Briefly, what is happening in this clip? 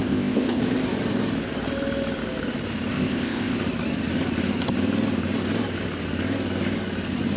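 Adventure motorcycle's engine pulling in a low gear along a rough dirt track, the revs rising and falling as the throttle opens and closes.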